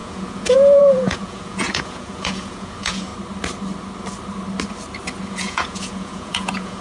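A baby's brief, soft hum about a second in, then a run of about eight sharp, irregular clicks and taps from the baby handling a hard toy.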